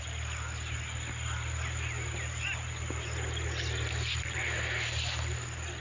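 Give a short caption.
Open-field ambience: scattered bird chirps over a steady high-pitched insect drone.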